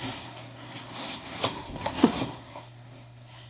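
Cardboard packaging scraping and rustling as a tightly wedged product box is worked loose and lifted out of a packed cardboard shipping box, with a few short knocks, the sharpest a little over halfway through; it quiets in the last second.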